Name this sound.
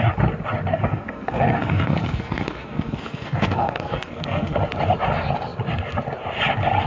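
bear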